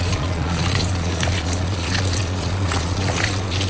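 Gloved hand mixing raw chicken strips with beaten egg and marinade in a glass bowl: faint wet squelching with small scattered clicks, over a low steady hum.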